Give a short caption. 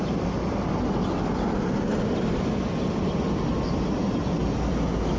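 City street traffic: a steady hum of passing cars.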